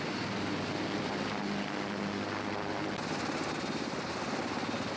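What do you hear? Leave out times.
Military helicopter's rotors and turbine engines running steadily, with a low drone under a wash of noise.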